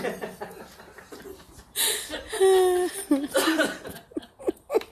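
Laughter, loudest a little past halfway, breaking into a run of quick short laughs near the end.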